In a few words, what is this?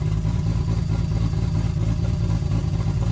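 car engine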